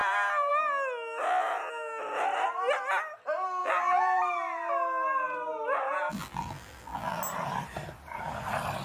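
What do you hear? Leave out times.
A dog howling in a series of long, wavering calls that rise and fall in pitch.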